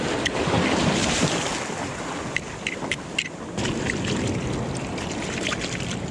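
Seawater surging and swishing through a rocky tidepool, loudest about a second in, with many small sharp clicks and pops scattered through it and wind buffeting the microphone.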